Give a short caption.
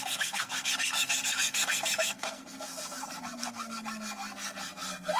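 Hand tool scraping back and forth inside a drilled hole in a wooden board to enlarge the hole.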